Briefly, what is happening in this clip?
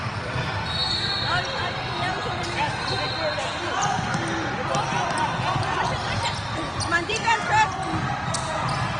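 Basketball game on a gym's hardwood court: the ball bouncing and sneakers squeaking as players run, with voices calling out in the echoing hall.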